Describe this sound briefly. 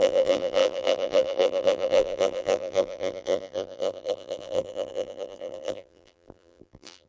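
Knew Concepts Mk4 fret saw's fine blade sawing through wood in rapid short strokes, cutting waste out of a joint. It runs in two long spells.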